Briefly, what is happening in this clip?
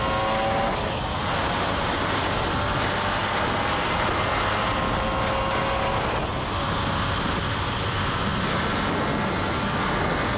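Honda NSR 125's single-cylinder two-stroke engine pulling a ride along the road.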